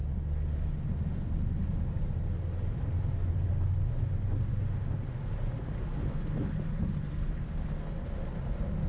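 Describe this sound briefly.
Supercharged 6.2-litre Hemi V8 of a 2016 Dodge Challenger SRT Hellcat running steadily at low speed, not under hard acceleration, heard from inside the cabin along with tyre and wind noise.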